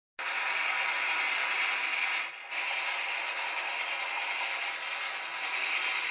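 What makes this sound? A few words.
locomotive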